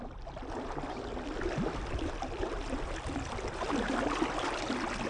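Fast-flowing river water rushing and splashing as someone wades back across the current.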